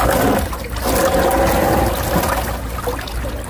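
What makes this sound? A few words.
flowing water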